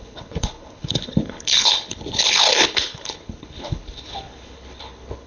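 Protective plastic film being peeled off a metal nail stamping plate, crinkling and crackling. A few sharp clicks, then two loud crackly bursts, one about two seconds in and a longer one just before three seconds.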